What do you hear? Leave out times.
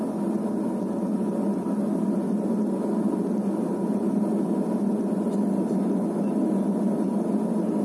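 Let L-410 UVP-E20 turboprop engine and propeller heard from inside the cabin while taxiing at low power: a steady, loud drone with a strong low hum.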